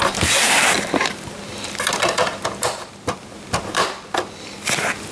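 Handling noise: a rustle about half a second in, then scattered sharp clicks and knocks as objects are handled by hand, the loudest knock a little past the middle.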